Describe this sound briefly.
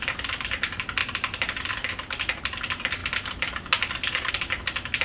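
Steady, fast typing on a custom KBD75 v2 mechanical keyboard: plateless build, lubed Invyr Holy Panda tactile switches and GMK keycaps, giving a dense run of key clacks.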